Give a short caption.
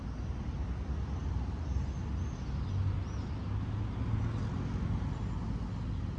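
City street ambience: a steady low rumble of road traffic, with birds chirping now and then.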